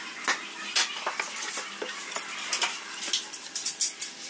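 Light knocks and clicks of plywood sheets and a plastic glue bottle being handled on a workbench: two sharper knocks near the start, then a scatter of small ticks as a plywood panel is laid down and shifted into place.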